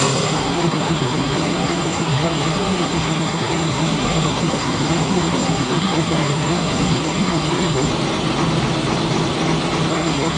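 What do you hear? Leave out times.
Single-straw packaging machine with printing running steadily: a rapid, even mechanical clatter over a low hum.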